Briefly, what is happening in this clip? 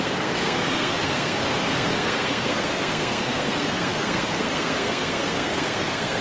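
Steady wind hissing through the trees and leaves.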